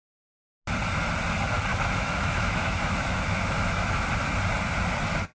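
Steady engine and road noise of a moving motor vehicle, a constant rumble with hiss, starting abruptly about half a second in and cutting off suddenly near the end.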